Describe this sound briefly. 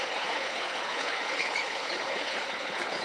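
Class 156 Sprinter diesel multiple unit arriving and running past close by.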